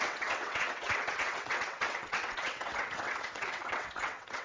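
Audience applauding: many hands clapping densely and evenly.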